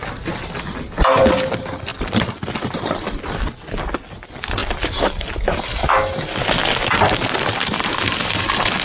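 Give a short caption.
Dry feed poured from a metal pot onto gravel.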